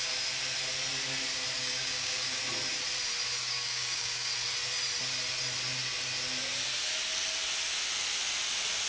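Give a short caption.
Bosch GWS 800 4-inch, 800-watt angle grinder running with a flap disc and grinding a metal bar: a steady high motor whine over a hiss of abrasive on metal.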